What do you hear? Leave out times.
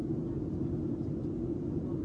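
Steady low cabin roar inside a Boeing 737-700 airliner on approach: engine and airflow noise from its CFM56-7B turbofans and the fuselage, even and unchanging.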